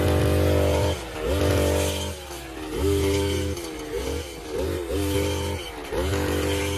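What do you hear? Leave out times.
Petrol brush cutter cutting tall grass.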